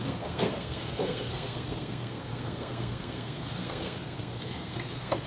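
Food sizzling steadily on a grill, with a couple of light clicks.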